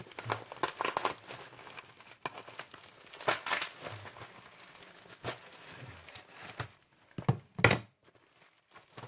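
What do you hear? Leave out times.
Plastic packaging crinkling and rustling in irregular bursts as a parcel is unwrapped.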